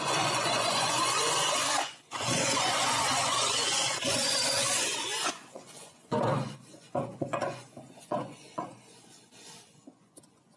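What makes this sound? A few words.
drill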